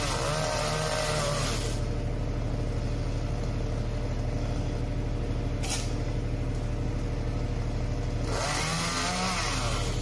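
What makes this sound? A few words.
chainsaw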